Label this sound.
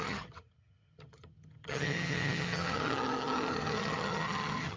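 power saw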